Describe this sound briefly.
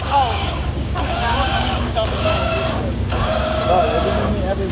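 Vehicle engine running steadily at idle under indistinct voices talking.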